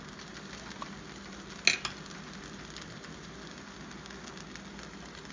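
Thick jarred pasta sauce being poured from a glass jar onto cooked spaghetti in a pot, with a sharp clink about one and a half seconds in and a smaller one just after, over a steady low hum.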